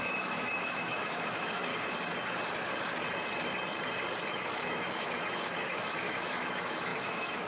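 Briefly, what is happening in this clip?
Single-wire barbed wire machine running: its electric motor, gears and barb-twisting head make a steady, dense mechanical clatter with a high whine over it.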